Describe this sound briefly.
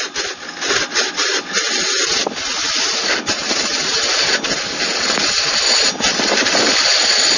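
A turning tool cutting into red incense wood spinning on a wood lathe, making a steady high hiss that is broken up by many brief gaps.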